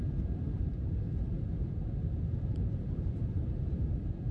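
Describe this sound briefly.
Steady cabin noise inside an Airbus A320 airliner: an even, low rumble from the engines with two faint steady high whines over it.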